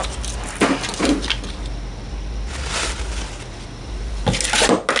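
Workshop handling noises: a few scattered rustles and light knocks, with a louder rustling scrape about five seconds in.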